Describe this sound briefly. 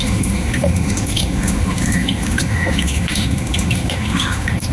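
Water running down a wall-mounted waterfall's textured polycarbonate sheet, heard as many small, irregular drips and trickles over a faint low hum.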